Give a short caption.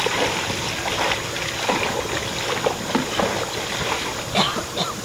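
Soft lake water sloshing and lightly splashing around people standing in it, with small splashes scattered through.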